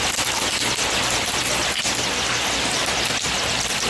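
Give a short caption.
Steady rain falling, with many scattered sharper drops.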